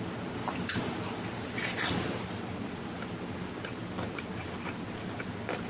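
Soft mouth sounds of a child chewing a piece of sushi roll, with two brief louder clicks about one and two seconds in.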